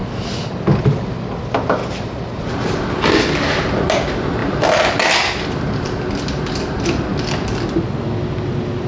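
Unwrapping an instant noodle cup: a few light clicks and knocks, then loud crackling of the plastic wrap and packaging about three to five seconds in, and quieter handling of the lid and packets after.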